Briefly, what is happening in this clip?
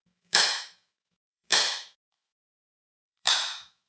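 Kitchen knife slicing a peeled banana on a wooden cutting board: ten sharp chops of the blade onto the board, each ringing briefly.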